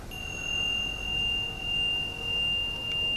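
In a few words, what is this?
chime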